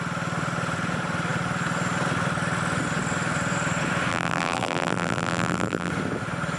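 Motorcycle engine running steadily at cruising speed, with a faint, thin chirring of crickets behind it and a brief swell of hiss about halfway through.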